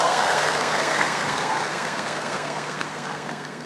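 Large hall audience applauding, with some cheering at the start, the applause gradually dying away.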